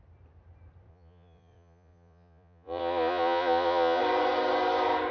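Diesel locomotive air horn sounding one long blast of about three seconds, starting about two and a half seconds in, several steady notes at once, then fading away near the end.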